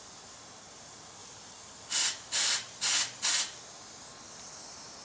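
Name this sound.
air nozzle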